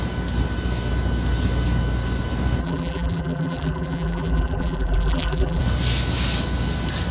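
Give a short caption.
Steady low mechanical hum with a few faint high steady tones running through it. Faint brief rustles come from hands working styling milk through wet curly hair.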